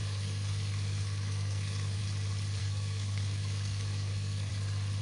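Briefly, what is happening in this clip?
A steady low motor-like hum, unchanging throughout.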